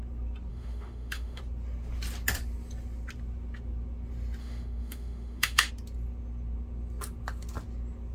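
Scattered small clicks and taps of pliers and a screwdriver working the captive screws and springs out of a laptop battery's plastic case, one sharper click about five and a half seconds in. A steady low hum runs underneath.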